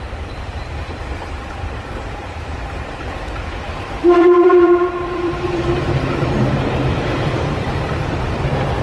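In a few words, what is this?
steam locomotive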